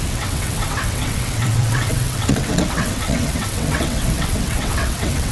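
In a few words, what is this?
ticking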